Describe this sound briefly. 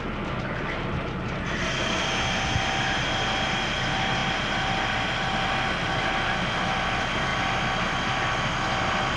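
Old belt-driven universal grinding machine running.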